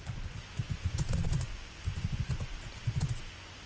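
Computer keyboard typing in short runs of keystrokes that stop about three and a half seconds in.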